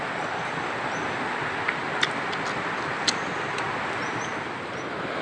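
Steady rush of flowing river water in a rocky gorge, with a few sharp clicks about one and a half and two and a half seconds in.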